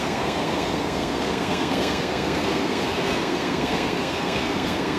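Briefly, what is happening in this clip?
Moscow Metro 81-760/761 'Oka' train heard from inside the carriage while running at speed.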